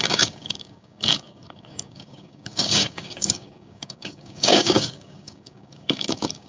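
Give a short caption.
Hands scooping a soil and cow-dung potting mix from a basin and dropping and pressing it into a small plastic pot: gritty scraping and crumbling in several short bursts.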